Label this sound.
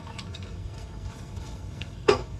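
wooden spoon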